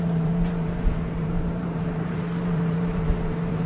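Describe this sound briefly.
Large diesel engine running at a steady low hum.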